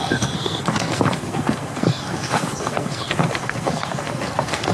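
Horses' hooves clopping, an uneven scatter of short knocks from several animals.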